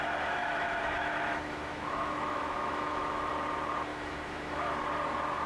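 Motorized magnet carriage under the Excalibur Phantom Force chess board whining as it moves a piece by itself, in three runs: one that stops about one and a half seconds in, then a steadier, lower whine for about two seconds, and another starting about four and a half seconds in.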